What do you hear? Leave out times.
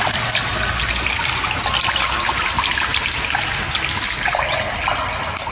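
Water trickling steadily into a shallow rock-lined pool.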